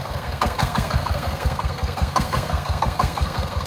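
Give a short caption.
Công nông three-wheeled dump truck's single-cylinder diesel engine running with a fast, even beat while the sand-laden tipper bed is raised to dump.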